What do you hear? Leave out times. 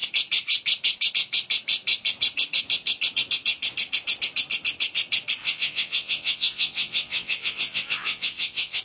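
Lovebird singing its long 'ngekek' chatter: a fast, even string of shrill high notes kept up without a pause.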